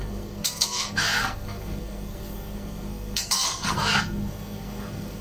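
Spatula and tongs stirring and tossing mung bean sprouts in a wok, two scraping, rustling strokes about three seconds apart, over a steady low hum.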